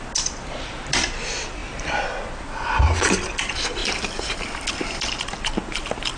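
Close-miked chewing of a piece of braised chicken, with many sharp wet mouth clicks and lip smacks and a low bump about three seconds in.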